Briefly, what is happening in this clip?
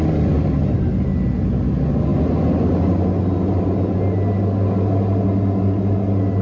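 Small commuter plane's engines droning steadily, heard inside the cabin during the final approach, the note easing slightly lower as power comes off.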